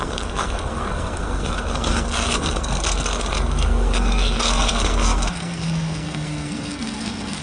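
Dense crackling and rustling, with a low rumble under it that cuts off suddenly about five and a half seconds in. A bird chirps briefly.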